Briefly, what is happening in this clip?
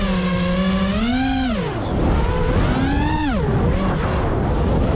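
FPV racing quadcopter's motors and propellers giving a steady buzzing whine.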